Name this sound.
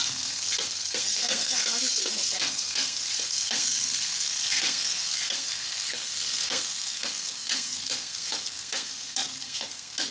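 frying food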